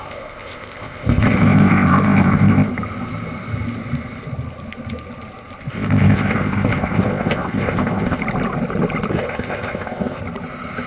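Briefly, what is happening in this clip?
Scuba diver breathing through a regulator underwater.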